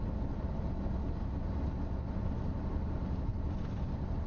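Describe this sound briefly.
Isuzu Gala III coach's 12PE1 V12 diesel engine running while the coach is under way: a deep, even drone that holds the same engine speed throughout.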